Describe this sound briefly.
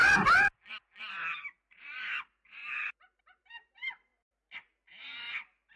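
Primate calls: short hoots and barks, with two series that climb in pitch and break into loud screaming, and another loud burst of screams in between.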